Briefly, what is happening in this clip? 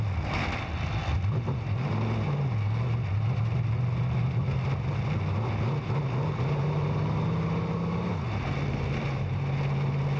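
Dirt-track race car engine running hard on practice laps. The engine note climbs on the straights and drops off as the driver lifts for the turns.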